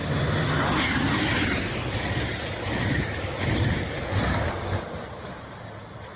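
Metrolink passenger train with a diesel locomotive passing at speed: a loud rush of engine and wheels, then a few wheel thumps as the bi-level coaches go by, fading away as the train recedes.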